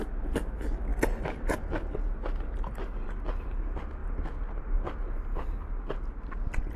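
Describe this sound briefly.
Close-miked chewing and biting of boiled pork rib meat, with many small wet mouth clicks scattered throughout.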